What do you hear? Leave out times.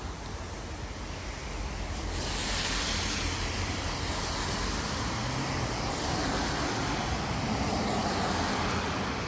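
Road traffic passing on a wet street: the hiss of car tyres on wet asphalt swells and fades as about four cars go by, over a steady background of traffic noise.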